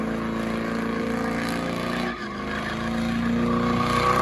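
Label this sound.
car burnout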